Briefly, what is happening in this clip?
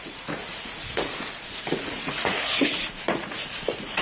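Handling noise on a phone's microphone: scattered light clicks and knocks.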